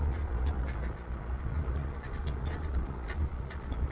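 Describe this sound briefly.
Vehicle travelling over a rough, bumpy road.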